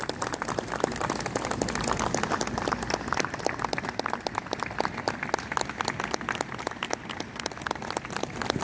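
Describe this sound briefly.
Crowd applauding.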